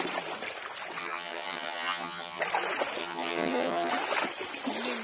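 Bare feet splashing through shallow river water as a child wades across, with faint voices now and then.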